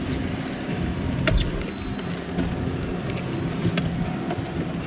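Steady low hum and rumble aboard a small fishing boat, with a few light clicks and knocks, one about one and a half seconds in and another near four seconds.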